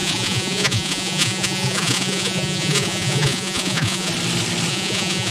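Sliced onions and bell peppers sizzling in a hot wok as they are stir-fried with a spatula, a steady frying hiss with a couple of sharp clicks of the spatula against the pan.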